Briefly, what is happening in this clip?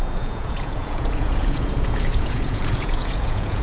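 Thin citrus marinade poured from a plastic bowl through a fine mesh strainer into another bowl, a steady trickle of liquid. A low rumble runs underneath throughout.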